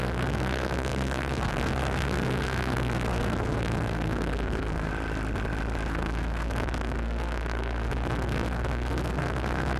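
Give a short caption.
Norton Commando parallel-twin engine and exhaust running loud and steady under way, over a rush of wind noise.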